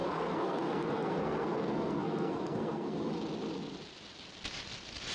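A long rumble of thunder that dies away about four seconds in, followed by the uneven hiss of heavy rain.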